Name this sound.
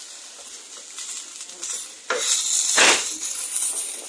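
frying pan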